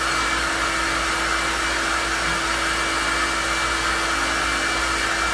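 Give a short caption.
Handheld electric hair dryer blowing steadily with a constant hum, drying freshly applied patina paint on small craft pieces.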